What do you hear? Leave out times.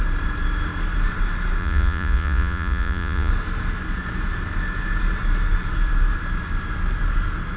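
Honda motorcycle's engine running at steady riding speed over a gravel track, its pitch rising and falling slightly, under a heavy low rumble of wind and road noise on the microphone.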